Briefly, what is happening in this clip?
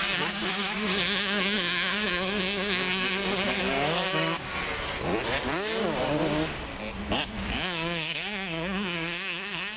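Motocross dirt bike engine revving hard as it is ridden around the track, its pitch rising and falling with the throttle and gear changes.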